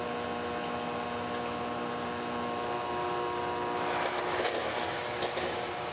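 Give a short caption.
Portable DC metal disintegrator switched on: it starts abruptly into a loud, steady hum with several steady tones.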